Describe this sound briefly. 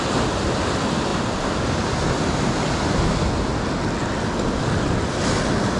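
Ocean surf breaking and washing over rock ledges in a steady rush, with wind on the microphone.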